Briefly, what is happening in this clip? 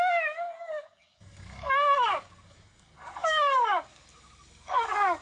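Asian elephant squeaks: one long, high, wavering squeak.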